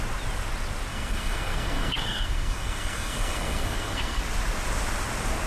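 Steady hiss of surf and wind on a sandy beach, with two short high bird chirps, one about one and a half seconds in and a shorter one about three and a half seconds in.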